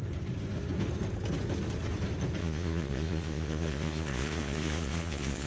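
Cars of a small runaway-mine-train coaster running along the track, heard from a rider's seat: a steady, loud low rumble with light clattering.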